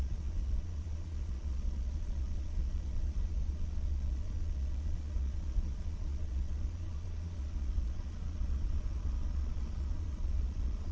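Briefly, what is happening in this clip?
Two Skar Audio VXF12 12-inch subwoofers in a ported box play a steady low bass test tone at high power. A Taramps MD 8000.1 amplifier drives them at about 90 volts AC output, with the gain set just at the edge of clipping.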